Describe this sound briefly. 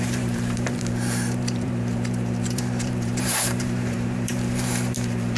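Hand ratchet clicking in short runs while bolting a Stewart water pump onto a BMW M50 engine block.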